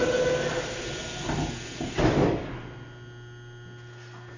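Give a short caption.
Steady electrical hum inside a stopped subway car.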